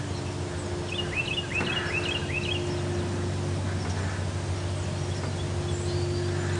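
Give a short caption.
Rural outdoor ambience.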